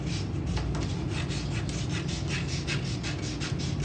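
Scissors snipping through folded card down the crease, a run of short cuts about three or four a second.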